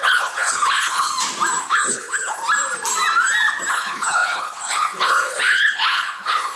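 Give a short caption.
A crowded pen of golden retriever puppies yelping, whining and yipping all at once, many overlapping high cries.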